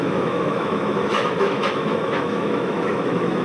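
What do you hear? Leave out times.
Steady rushing noise from the stove fire under a wok in a dhaba kitchen where fish is being cooked, with a few sharp clinks of metal utensils.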